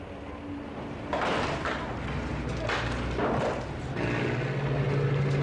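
A heavy engine drones steadily from about three and a half seconds in. Before it come two loud, noisy crashing rushes, about a second and a half and two and a half seconds in.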